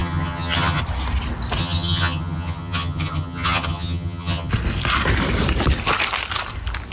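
Large leaves brushing and crackling against the camera as it pushes low through canna plants and ferns, with one sharp click about five and a half seconds in.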